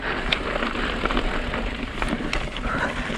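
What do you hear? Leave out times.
Mountain bike riding over a rocky, chunky trail: tyres crunching on rock and gravel, with frequent short clicks and rattles from the bike.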